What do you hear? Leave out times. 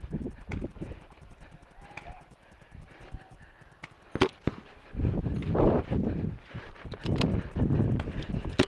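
Pump paintball markers firing: sharp pops.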